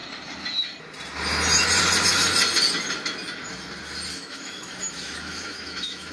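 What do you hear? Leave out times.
Heavy diesel earthmoving machinery at work: the engine runs throughout, its low note shifting in steps.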